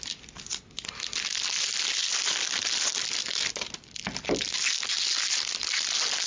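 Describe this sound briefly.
Stacks of trading cards rustling and sliding against each other as they are handled and flipped through. The rustling comes in long spells.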